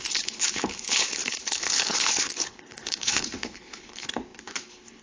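Pokémon booster pack's foil wrapper crinkling loudly as it is torn open and handled for about two and a half seconds, then a shorter burst of crinkling a little later.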